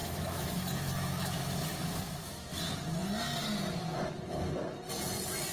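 Action-film car-chase soundtrack played back through a Sonos PlayBar soundbar: vehicle engines revving amid dense crash and debris noise, with a low engine note rising and falling a little past the middle.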